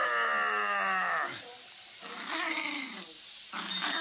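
A small dog howling: one long cry that falls in pitch, then two shorter cries.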